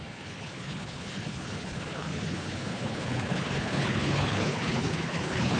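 Car driving up and past on an open road: engine hum and tyre noise over a broad rush of traffic, growing steadily louder as it approaches.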